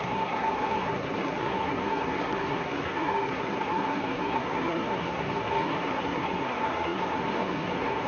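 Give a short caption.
Tractor-front-mounted leaf blower running steadily on a John Deere 1025R compact tractor. A constant high whine sits over the steady engine noise, with no change in speed.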